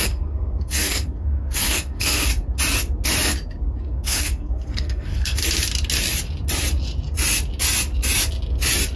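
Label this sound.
spray can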